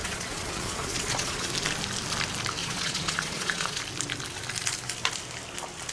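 Tofu frying in hot oil: a steady sizzle with frequent sharp pops and crackles.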